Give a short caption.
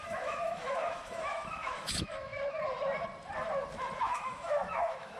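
A pack of beagles baying in chorus on wild boar, many voices yelping and giving tongue over one another without a break.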